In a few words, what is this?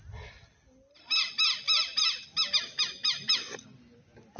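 bird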